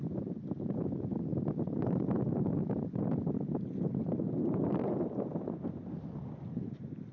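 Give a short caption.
Wind buffeting the microphone in loud, uneven gusts.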